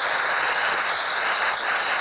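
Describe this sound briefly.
Hand-held gas soldering torch hissing steadily as its flame heats a copper union on copper pipe, bringing the joint up to soldering temperature. An even, high hiss with no low rumble.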